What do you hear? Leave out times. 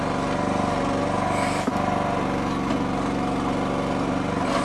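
Red Rock mini towable backhoe's small engine running steadily under load, driving the hydraulics while the bucket digs through mud and rocks.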